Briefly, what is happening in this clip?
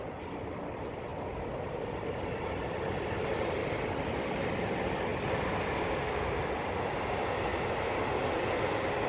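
A freight train of container flat wagons passing close by.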